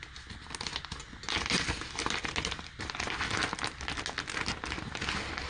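Plastic zip-lock bag being pulled open and handled, crinkling. It is faint at first, then louder and denser from about a second in.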